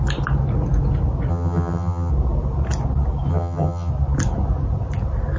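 A person biting into a crispy chicken sandwich and chewing, with a few faint, sharp crunches and mouth clicks scattered through the chewing.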